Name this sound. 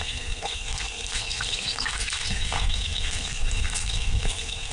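cast net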